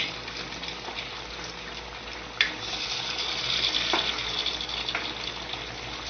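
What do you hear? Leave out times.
Battered cempedak pieces deep-frying in a wok of hot oil: a steady sizzle with occasional sharp pops from the oil.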